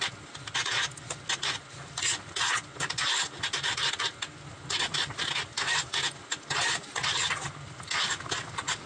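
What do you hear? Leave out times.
Metal spoon stirring and scraping around the bottom and sides of a stainless steel saucepan of thin, watery macaroni cheese, in quick, irregular strokes.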